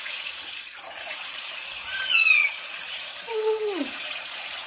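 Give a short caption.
Young kitten mewing several times, short high-pitched cries that fall in pitch.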